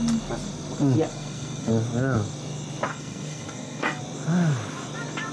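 Steady chirping of crickets, with a few short wordless sounds from a man's voice and several sharp clicks, the loudest about four seconds in.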